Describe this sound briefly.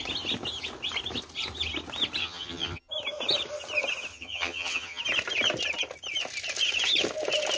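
A brood of broiler chicks peeping nonstop, many quick high peeps overlapping.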